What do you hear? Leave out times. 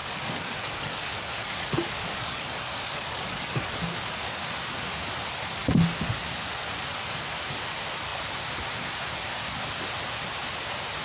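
Insects trilling in rapid, repeated bursts of high chirps.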